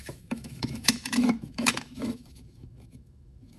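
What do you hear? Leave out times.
Hands handling and shifting the plastic upper intake cover on a Cadillac CTS 3.2 V6 engine: scattered knocks, clicks and rubbing of plastic parts.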